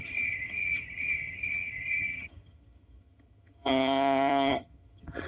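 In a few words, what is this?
deer call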